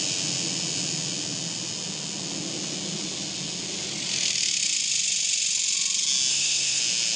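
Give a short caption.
Cicadas buzzing in the trees: a steady high-pitched drone.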